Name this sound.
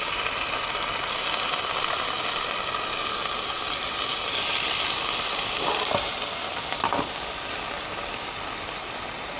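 frying pan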